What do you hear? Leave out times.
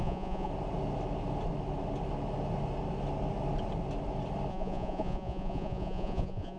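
Tractor's diesel engine running steadily as it drives at road speed, heard from inside the cab.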